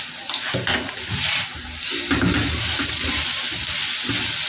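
Silicone spatula stirring chopped vegetables and spices in a nonstick frying pan, with a light sizzle of frying. A few short knocks at first, then steady stirring from about two seconds in.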